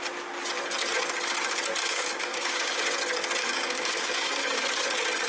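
Hand chisel cutting a wooden spindle as it spins back and forth on a foot-powered spring pole lathe: a continuous fine, rapid clatter of the tool against the turning wood.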